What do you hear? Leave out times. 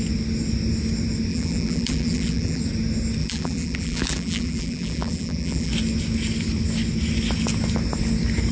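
Garden scissors snipping thyme stems, seven sharp clicks spread unevenly through the stretch. Behind them is a steady high chirring of insects.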